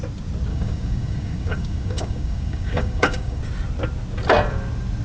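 Several sharp knocks and clicks from tools and a jack being handled under a car, with a steady low rumble beneath. The loudest knock comes about four seconds in and rings on briefly.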